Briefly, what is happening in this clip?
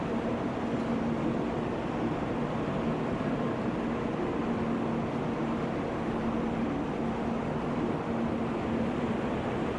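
N700A Shinkansen train pulling out of the platform and running past, a steady rushing noise with a steady low hum under it.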